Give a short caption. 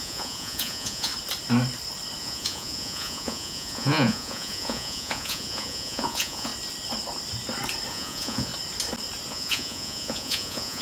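Crickets chirping steadily, with scattered small clicks and smacks of people eating barbecue with their hands.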